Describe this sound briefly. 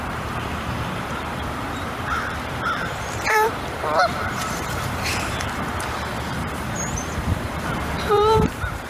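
Geese on a partly frozen pond honking now and then.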